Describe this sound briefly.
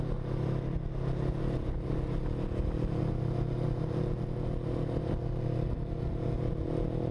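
Motorcycle engine running under way, heard from on the bike.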